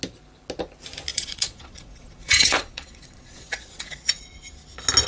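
Small metallic clicks and clinks of screws, a screwdriver and a finned metal module housing being handled as the housing is unscrewed, with two louder clattering bursts, one near the middle and one near the end.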